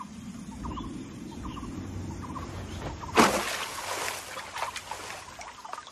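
A bird hits the water with one loud splash about three and a half seconds in, with a wash of water noise after it. Behind it runs a steady background of short trilled calls, repeating about every half second.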